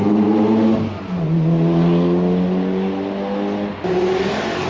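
A car engine accelerating. Its note rises, drops suddenly about a second in, then climbs slowly again, and a rush of noisier sound comes in near the end.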